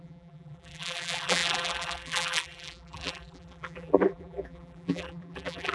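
Plastic packaging crinkling and rustling for about two seconds, then a handful of short crackles and clicks as plastic film inside a cardboard box is handled and cut with a utility knife.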